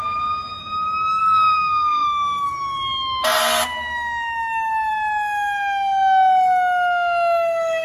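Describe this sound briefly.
Fire rescue truck's siren passing close.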